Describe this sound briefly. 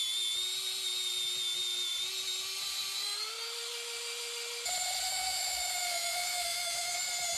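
Tenwin electric pencil sharpener's small DC motor and cutter running while sharpening a pencil, overvolted from a bench power supply.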